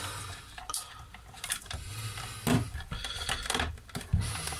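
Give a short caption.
Irregular small plastic clicks, taps and knocks as a wired connector and its cable are worked loose from the main board of a Nespresso Inissia coffee machine inside its hard plastic housing. A few clicks stand out louder than the rest.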